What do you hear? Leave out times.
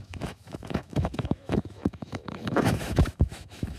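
Handling noise close to the microphone: a quick, irregular run of knocks, taps and rustles as the filming phone is moved about and plush toys are handled on carpet.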